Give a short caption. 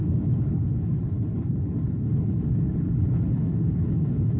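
Jet airliner's engines at takeoff thrust heard from inside the cabin during the takeoff roll: a loud, steady, deep rumble with faint steady engine tones above it.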